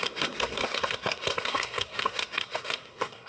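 Airsoft guns firing quick strings of sharp, clicking shots, about ten a second, thinning out near the end and cutting off suddenly.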